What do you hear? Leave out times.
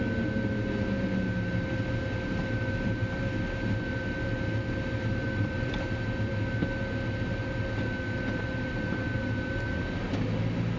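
Single-engine light aircraft's piston engine and propeller heard from inside the cockpit, throttled back and running at low power while the plane rolls on the ground.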